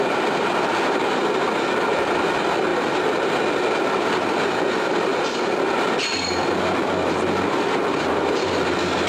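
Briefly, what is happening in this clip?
Freight train of container flat wagons rolling past close by: a steady rumble and rattle of steel wheels on the rails.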